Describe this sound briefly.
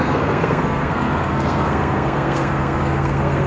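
Antonov An-70's engines, with eight- and six-bladed contra-rotating propfans, droning steadily as the aircraft moves along the runway.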